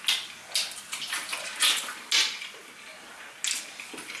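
Hands tearing apart a piece of roast chicken: about five short tearing sounds, spaced irregularly.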